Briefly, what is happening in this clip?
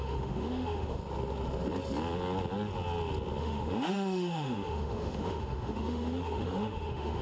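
2015 Husqvarna TE125 two-stroke dirt bike engine running hard, its revs rising and falling constantly as it is ridden.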